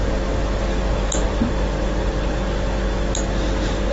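Two sharp computer mouse clicks, about two seconds apart, over faint room hum.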